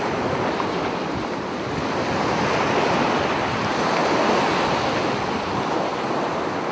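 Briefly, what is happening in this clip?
Sea surf breaking and washing up a sandy beach, with wind buffeting the microphone.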